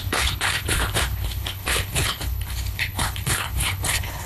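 A deck of oracle cards being shuffled in the hands: faint, irregular papery clicks and slides.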